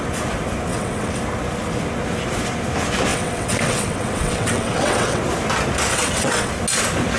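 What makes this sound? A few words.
kitchenware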